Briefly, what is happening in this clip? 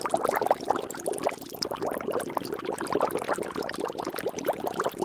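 Water bubbling and splashing, a steady dense stream of small drops and plops.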